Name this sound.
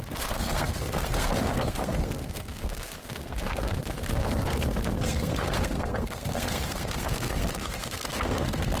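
wind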